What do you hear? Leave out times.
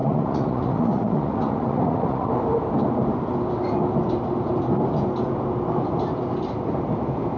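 Running noise of a Tobu Skytree Line express train heard from inside the passenger car: a steady rumble of wheels on rail with scattered light clicks over the track and a few faint steady tones.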